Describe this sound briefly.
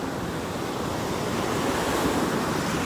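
Ocean surf washing through shallow, foamy water, with wind on the microphone.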